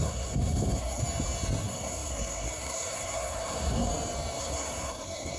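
Electric motors of a radio-controlled model excavator whining steadily as it raises its boom and moves on its tracks, with a low rumble about half a second in.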